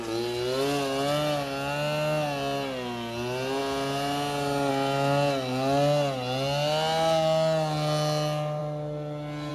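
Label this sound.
model airplane engine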